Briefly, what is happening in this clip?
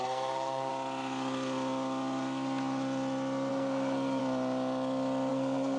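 Mazda Precidia's engine held at high revs for a burnout, a loud steady drone from the exhaust.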